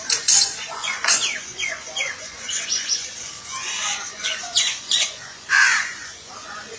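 Crows cawing and other birds calling, with a few sharp clicks as a hand-worked level-crossing barrier arm is lowered.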